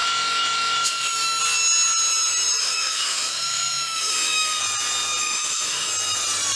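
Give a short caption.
A few handsaw strokes and knocks of wood being handled.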